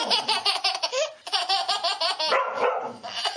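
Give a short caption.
A baby laughing hard in long runs of quick, high giggles.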